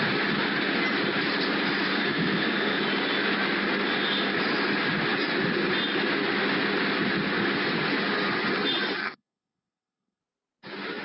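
Steady rushing background noise with a faint low hum. It cuts off suddenly about nine seconds in and comes back briefly near the end.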